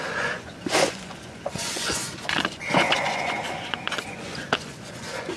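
Scattered clicks, taps and rustling of hands and a socket working the loosened front differential fill plug, with one sharp metal click near the end.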